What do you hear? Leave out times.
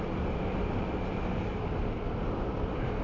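Light white-plate motorcycle riding at steady speed: the engine's steady drone under heavy wind and road noise, with the pitch shifting slightly as the throttle changes.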